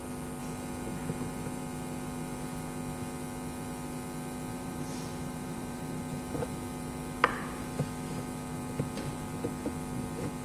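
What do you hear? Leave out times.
Steady electrical hum with many evenly spaced overtones, unchanging throughout. A few short knocks stand out over it.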